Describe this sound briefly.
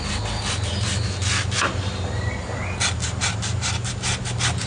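Kitchen knife slicing a peeled mango on a wooden chopping board: a few single knocks of the blade on the board.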